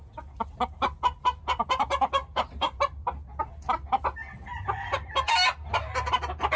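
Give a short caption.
Many chickens clucking in a dense stream of short, rapid calls, with roosters crowing loudly now and then over it.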